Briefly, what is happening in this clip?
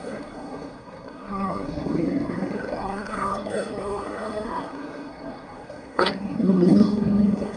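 Mini excavator's small diesel engine running at a distance, its note rising and falling as it works.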